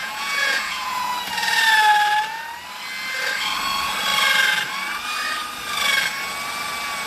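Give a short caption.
Electric drill boring into the soft centre pith of a deer antler base.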